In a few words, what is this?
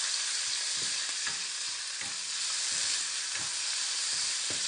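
frying food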